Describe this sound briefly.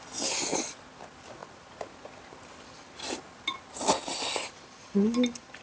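Buckwheat noodles slurped in several loud bursts, with light clicks of chopsticks against dishes.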